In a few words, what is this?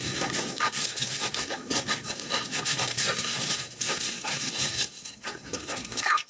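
dog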